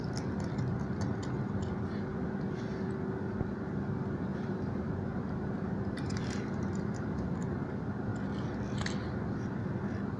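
Steady low hum of room noise, with faint scattered clicks and ticks from a pointed tool and fingers handling the small connectors and parts of an opened tablet's mainboard, in a cluster near the start and a few more later.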